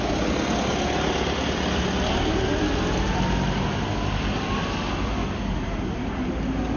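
A motor vehicle's engine idling steadily, a low even rumble.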